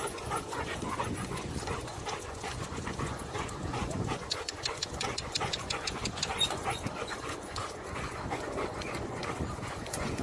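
German Shepherd panting as it runs beside a moving bicycle, over a steady rush of tyre and path noise. A quick run of sharp ticks comes about halfway through.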